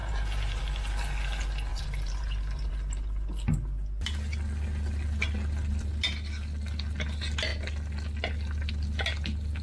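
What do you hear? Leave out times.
Small clicks and clinks of utensils and dishes over a steady low hum, in several short clips cut together, the background changing abruptly at each cut.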